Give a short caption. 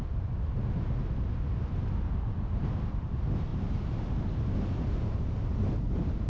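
Steady wind noise on the microphone over the low rumble of a car driving along the road.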